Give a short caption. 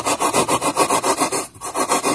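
A knife sawing through the wall of a styrofoam cooler, cutting out a round hole.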